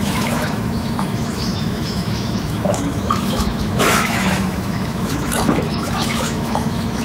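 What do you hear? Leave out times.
Water lapping and dripping as a bottlenose dolphin swims alongside, broken by a few short, louder splashes as it breaks the surface. A steady low hum runs underneath.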